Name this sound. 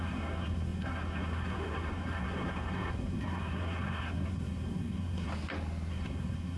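UTV engine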